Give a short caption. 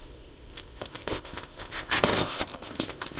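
Hands and a small knife working on a tape-sealed cardboard parcel.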